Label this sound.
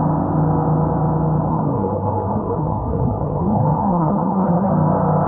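gong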